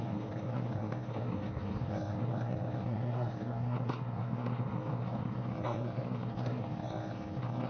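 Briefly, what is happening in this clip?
A salmon purse seiner's engine running with a steady, unchanging drone while the seine net is hauled in alongside.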